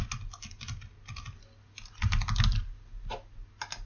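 Computer keyboard typing: a short run of keystrokes at the start, a faster and louder run a little past halfway, then a few single clicks near the end.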